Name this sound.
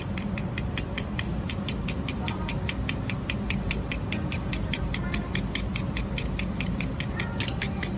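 chopsticks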